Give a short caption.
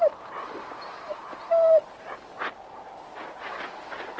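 A rough collie digging and scratching at straw and dirt, trying to uncover something buried too deep to reach. Short whines come a few times.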